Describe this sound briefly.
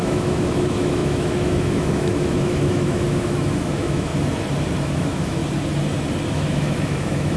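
Komatsu mining haul trucks' large diesel engines running steadily under way, a low drone with a held engine note.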